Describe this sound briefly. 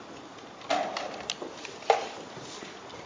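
Mechanical analogue chess clock ticking.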